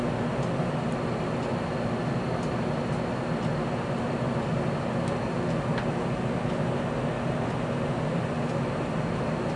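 Steady low background hum and hiss from machinery running in the room, unchanging throughout, with one faint tick about five and a half seconds in.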